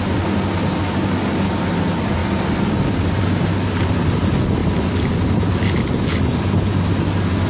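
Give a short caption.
Speedboat with outboard motors running at speed, a steady engine drone under the rush of churning wake water and wind buffeting the microphone.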